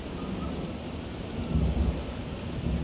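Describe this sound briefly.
Gale-force storm wind buffeting the microphone in a low, uneven rumble over the wash of heavy storm surf.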